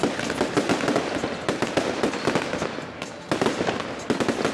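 Aerial fireworks bursting in quick succession: a rapid, irregular string of sharp bangs and crackling pops, with a brief lull about three seconds in.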